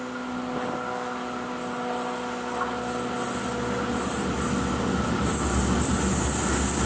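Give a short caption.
Approaching Union Pacific freight train, led by SD70ACe diesel locomotives, sounding its air horn in long steady blasts.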